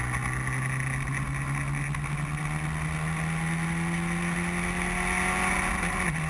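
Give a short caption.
Racing kart engine running hard at high revs, heard from onboard.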